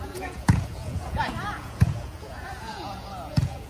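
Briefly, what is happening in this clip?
A volleyball being struck back and forth in a rally.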